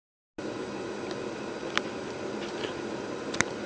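A Coleman 200A infrared military lantern burning with a steady hiss, starting about half a second in, with two faint clicks near the middle and near the end.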